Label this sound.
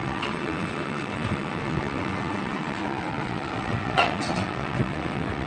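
inverter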